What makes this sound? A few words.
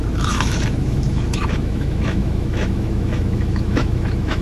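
chewing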